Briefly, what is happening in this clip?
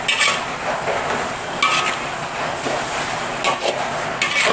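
A metal spatula scraping and clinking against a metal wok while vegetables are stir-fried.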